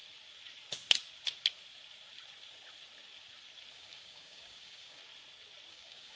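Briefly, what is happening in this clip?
Slingshot ammunition striking the stones around the target.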